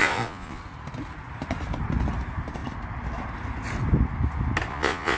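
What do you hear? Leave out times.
Arabian horse's hoofbeats as it canters loose on a dirt arena.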